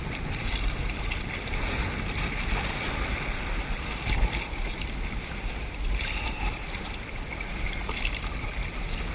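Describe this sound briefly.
Kayak being paddled across choppy water: paddle strokes splashing and small waves lapping against the hull, with a steady low rumble of wind on the microphone.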